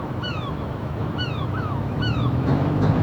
Soundscapes > Other
Saint Nazaire industrial seagulls
industrial, bridge, harbour, field-recording, docks, seagulls, ambiance, work, engine, port, Saint-Nazaire, boat, ship, industrie